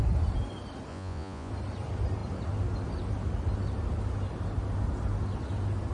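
Outdoor garden ambience: a low rumble of wind on the microphone, with a few faint, short bird chirps.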